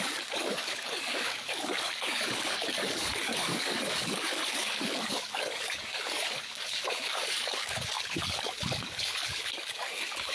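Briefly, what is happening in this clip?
Rapid, irregular splashing and sloshing of feet and an orangutan wading quickly through shallow floodwater.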